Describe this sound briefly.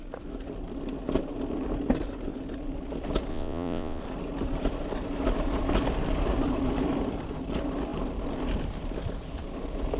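Trek Marlin 6 hardtail mountain bike rolling downhill on a dirt singletrack: a steady whir from the tyres and drivetrain, with scattered short knocks and rattles over bumps, louder at times.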